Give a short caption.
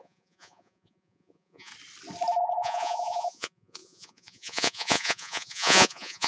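Sports card packs being torn open, with foil wrappers crinkling and cards being handled in repeated bursts.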